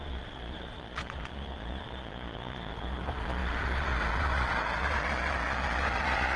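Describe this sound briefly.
A car approaching along the road.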